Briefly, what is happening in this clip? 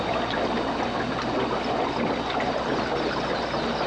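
Water lapping and splashing against the hull of a small aluminum jon boat as it moves along, a steady crackling patter of small splashes.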